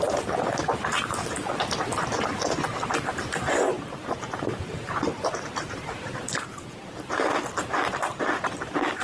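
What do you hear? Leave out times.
Close-miked wet chewing and lip-smacking of a mouthful of rice and mutton curry eaten by hand, coming in bursts of smacks with short pauses between.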